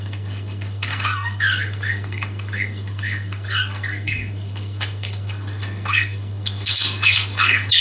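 Budgerigars chirping and chattering in short calls, with a run of louder, sharper squawks in the last few seconds, over a steady low hum.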